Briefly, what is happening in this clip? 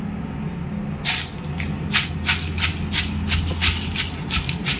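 Fried dried red chillies with coriander and cumin seeds rattling and crackling as they are tipped into a stone mortar, with a few sharp knocks.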